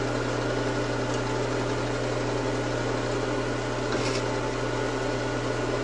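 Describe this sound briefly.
Bench drill press running, a letter I twist drill boring tapping-size holes for an M8 thread through a small angle plate clamped in the vise: a steady motor hum with a few fixed tones. It changes abruptly several times where the footage is cut.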